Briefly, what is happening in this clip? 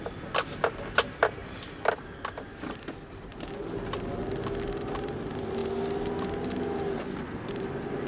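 Inside a moving car.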